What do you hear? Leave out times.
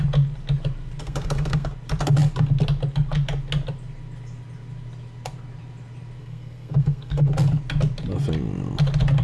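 Typing on a computer keyboard.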